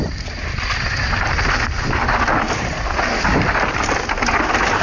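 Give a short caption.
Wind buffeting the camera microphone, mixed with the rolling noise of a mountain bike's tyres on a dry dirt trail at speed.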